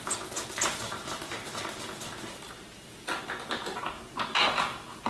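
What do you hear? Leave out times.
Handling and screwing down a plastic motorcycle windscreen: scattered light clicks, taps and knocks of the screen and its screws, in a few short bunches with quieter gaps between.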